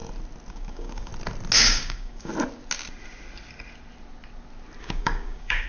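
Small metal parts being handled on a workbench: one loud short scraping rasp about two seconds in, then a few light clicks, and two sharp clicks near the end.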